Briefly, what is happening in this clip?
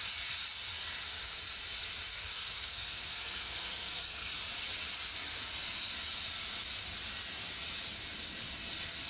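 Fokker 100's two rear-mounted Rolls-Royce Tay turbofans running at taxi power: a steady, loud, high whine made of several close tones over a rushing jet noise.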